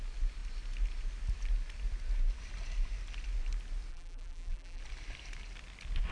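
Low, fluctuating wind rumble on the microphone, with scattered light clicks and ticks from the fly rod and reel being worked while a hooked trout is played; the clicks bunch up near the end.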